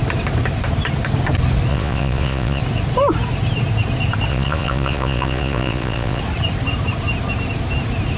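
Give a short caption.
Outdoor ambience: repeated high pulsed trills at two fixed pitches come and go over a steady low hum.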